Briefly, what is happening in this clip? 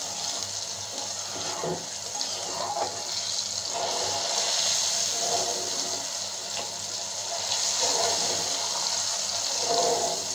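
Mustard oil sizzling and bubbling hard in a karahi as spices and mustard paste fry in it.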